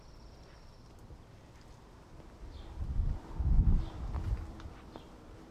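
Outdoor garden ambience with a few short, high bird chirps scattered through it. About three seconds in comes a low rumble on the microphone, the loudest sound, lasting about a second and a half.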